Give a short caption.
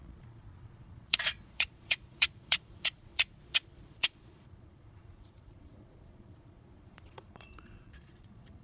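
Carbon steel striker struck against a flint.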